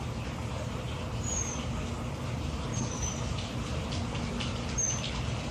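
A small bird giving three short, high chirps a second or two apart, the last the loudest, over a steady background hiss.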